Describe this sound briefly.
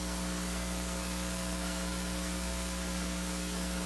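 Steady electrical mains hum with a stack of its overtones and a faint hiss under it.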